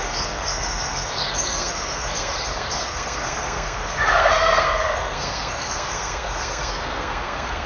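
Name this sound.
turkey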